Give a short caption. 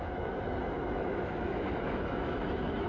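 R160 subway train arriving at an underground station.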